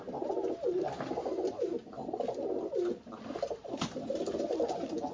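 Domestic pigeons cooing in a loft, a steady run of rolling coos that each end with a falling tail. There is one sharp click about four seconds in.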